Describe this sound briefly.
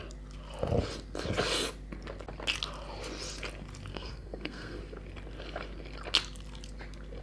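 A person biting and chewing puri (fried bread) dipped in chicken curry, heard close up. Crunches and chewing sounds come at irregular intervals.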